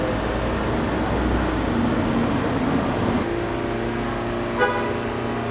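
Street traffic noise from the road below: a steady rush, joined about halfway through by a vehicle engine's steady hum. A short car horn toot sounds about four and a half seconds in.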